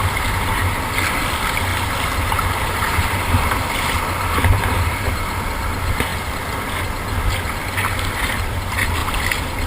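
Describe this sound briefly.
Water sloshing and splashing around a paddled sit-on-top kayak, over a steady low rumble.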